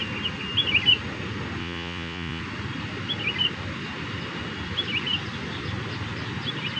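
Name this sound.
bulbul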